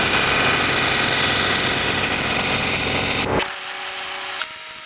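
A power tool working metal, a loud steady harsh rasping noise that cuts off about three and a half seconds in to a quieter steady whine holding a few pitches.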